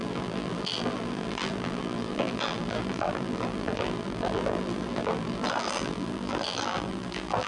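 Refrigerator freezer door being lifted back onto its hinges: a series of sharp knocks and clinks as the door bumps the cabinet and the bottles and containers on its door shelves rattle, loudest near the end.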